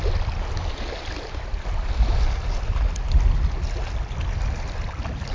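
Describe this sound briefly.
Wind buffeting the microphone over waves splashing against a rocky lakeshore, with small clicks of fishing tackle being handled.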